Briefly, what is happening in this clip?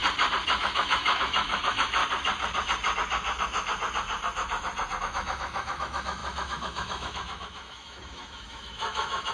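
Model locomotive sound decoder playing the sound of an LMS Jubilee class steam locomotive running: fast, even exhaust chuffs from its small onboard speaker.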